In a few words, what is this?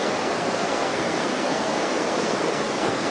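river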